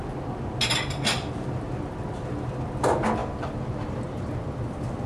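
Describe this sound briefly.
Steady low drone of a car ferry's engines, with a few short knocks and clinks.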